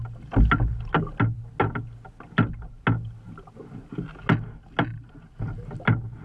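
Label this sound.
kayak hull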